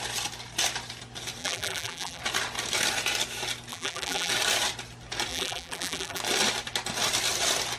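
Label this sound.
parchment paper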